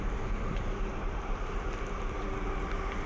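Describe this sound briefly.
Wind rumbling and buffeting on the microphone across an open ship's deck, steady throughout, with a faint steady hum underneath.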